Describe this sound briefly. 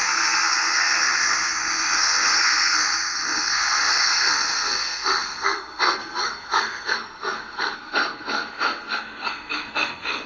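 Sound-fitted model of an LNER A3 Pacific steam locomotive, 60046 Diamond Jubilee, hissing steam while standing.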